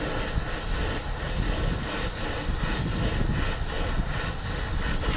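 Brazing torch flame burning with a steady rushing hiss as it heats a copper line joint on a filter drier, bringing it up to temperature for brazing.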